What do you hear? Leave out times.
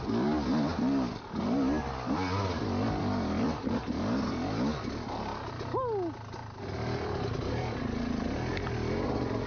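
Yamaha dirt bike engine running under the rider as it is ridden slowly over rough, rocky trail, the revs rising and falling with the throttle.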